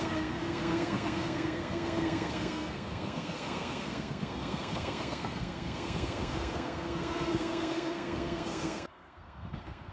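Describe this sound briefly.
SBB RABDe 500 ICN tilting electric trains passing: steady rolling and wheel noise with a pitched whine.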